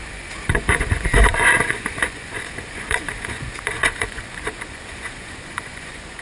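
Rustling and clicking as a spinning rod is cast and reeled in on a leaf-covered bank, with a sharp click about three seconds in; the last few seconds are only a faint outdoor hush.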